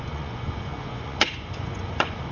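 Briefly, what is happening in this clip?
Buck 632 Mesa fixed-blade knife chopping dry palm frond stems on a wooden stump.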